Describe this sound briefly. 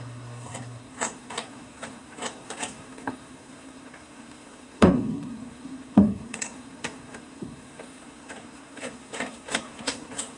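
Lug wrench working the lug nuts of a steel spare wheel.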